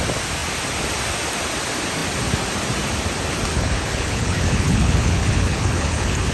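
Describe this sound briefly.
Strong thunderstorm winds rushing through tall trees.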